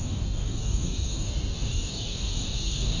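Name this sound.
insects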